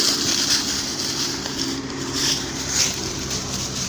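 A motor vehicle's engine running at a steady, even pitch, with a steady hiss above it.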